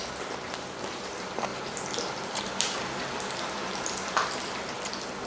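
Pork belly sizzling on a griddle pan over a portable gas stove: a steady crackle with scattered small pops.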